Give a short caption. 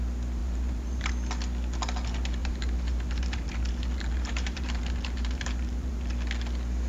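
Computer keyboard typing.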